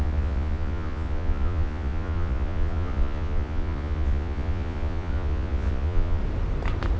shinjuku gyoen gardens, tokyo - tinwhistler
Shinjuku, Tokyo, Japan